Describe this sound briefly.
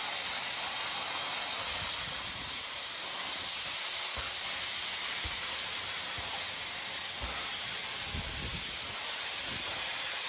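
Rebuilt Bulleid Battle of Britain class steam locomotive moving off.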